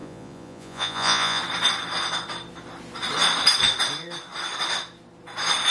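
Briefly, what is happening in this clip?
Kitchen handling noise over a steady low hum.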